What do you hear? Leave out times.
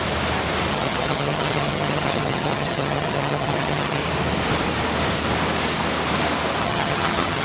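Mitsubishi SH-60K helicopter hovering low over the sea: a steady low drone from its rotors under a constant rushing of wind and sea spray.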